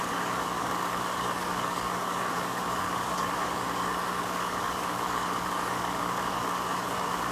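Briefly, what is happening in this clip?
Steady electrical hum with a hiss over it, like a small motor or pump running without a break.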